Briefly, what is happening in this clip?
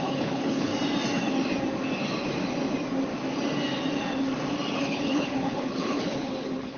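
Autorack freight cars rolling past at speed: steel wheels on rail, with a wavering high squeal from the wheels and some clicking over the rail joints.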